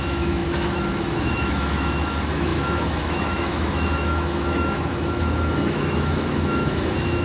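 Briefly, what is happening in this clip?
Diesel engines of a single-drum roller compactor and a crawler excavator running steadily: a low rumble with a constant hum.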